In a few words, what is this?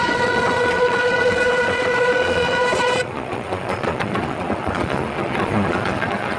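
steam train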